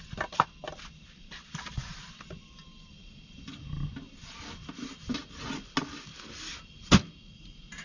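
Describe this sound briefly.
Long thin wooden rolling pin rolling flatbread dough on a low round wooden board, with many irregular clicks and knocks of wood on wood and scraping as the dough is worked.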